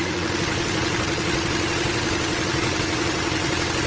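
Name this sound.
boat hoist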